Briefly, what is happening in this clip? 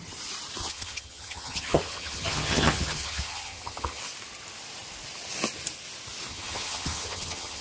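Tall dry grass and undergrowth rustling as someone pushes through it on foot, with many scattered sharp snaps and crunches of stems.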